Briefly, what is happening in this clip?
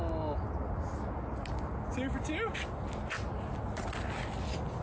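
Steady wind rumble on the microphone from a 10 to 15 mph breeze, with a few light clicks.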